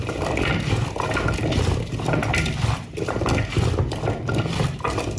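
Oiled butternut squash fries being tossed and mixed by hand in a clear bowl: an irregular run of wet shuffling and small knocks as the pieces move against each other and the bowl.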